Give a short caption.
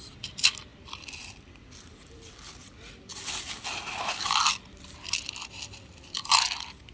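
Long-haired tabby cat crunching dry kibble, in irregular bursts of chewing.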